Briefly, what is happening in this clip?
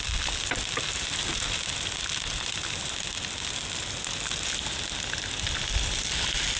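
Eggs frying on a hot griddle plate over a gas burner: a steady sizzle with many small pops.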